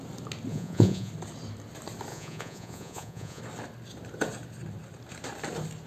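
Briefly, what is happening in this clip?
Small cardboard retail box being handled and opened by hand: scattered light clicks, taps and cardboard rustles.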